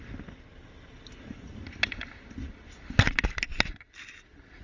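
Sharp knocks, clicks and scrapes of a fish being handled in a plastic bucket, the loudest a quick cluster about three seconds in, over a low rumble of wind and boat.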